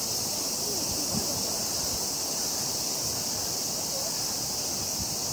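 Steady high-pitched insect chorus with wind buffeting the microphone in low, uneven gusts.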